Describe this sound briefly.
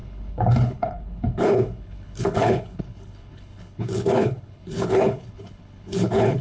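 Kitchen knife cutting tomatoes on a wooden cutting board.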